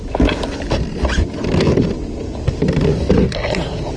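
Irregular knocks, thumps and scuffs from handling on a plastic kayak's deck and fittings, with a few sharp clicks near the end.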